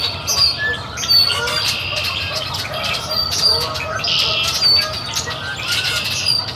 Bay Beach Wildlife Sanctuary, East Shore Drive, Green Bay, WI, USA - Bird Frenzy
Wisconsin, United States of America, 5 April 2013, 14:30